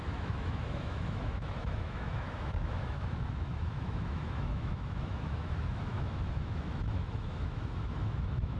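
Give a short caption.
Car driving.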